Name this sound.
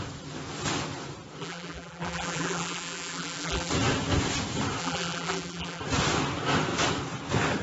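hay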